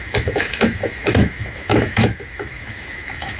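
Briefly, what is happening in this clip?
Small clicks and taps as a hand tool turns out the two turn-signal screws and hands handle the plastic housing of a VW Rabbit side mirror.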